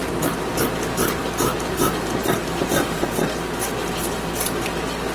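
Scissors cutting through trouser fabric: a crunchy snip of the blades through the cloth about twice a second, thinning out near the end.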